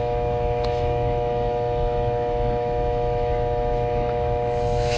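Steady electrical mains hum: a low drone with several steady tones above it, unchanging throughout.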